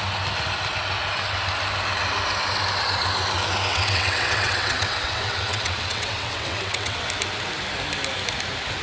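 Sound-equipped model of an Amtrak P32-8BWH diesel passing at close range, its decoder's engine sound a steady low hum, with a rising and falling rush as the train goes by. In the second half, sharp clicks come as the model cars roll over the rail joints.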